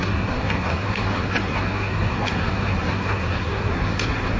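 A person chewing a mouthful of food with the mouth closed: a scatter of faint, irregular wet clicks over a low steady hum.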